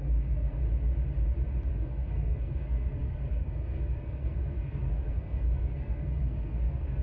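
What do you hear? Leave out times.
Steady low rumble and rushing noise on the deck of the moving Silja Symphony cruise ferry, with wind buffeting the microphone.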